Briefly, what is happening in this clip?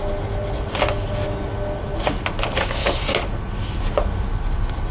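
Coloured pencil rubbing on paper in quick small strokes, blending colour into a drawn leaf.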